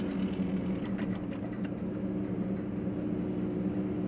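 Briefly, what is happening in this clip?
Liebherr 914 wheeled excavator's diesel engine running steadily, heard from inside the cab while the machine works, with a handful of sharp cracks and clicks scattered through.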